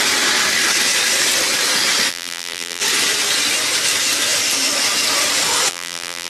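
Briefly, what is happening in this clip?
Battery-powered toy trains, a TOMY Trackmaster Thomas and a Plarail Amtrak, running on plastic track: a steady high whirr of their small motors and gears, with light clicking of wheels over the track.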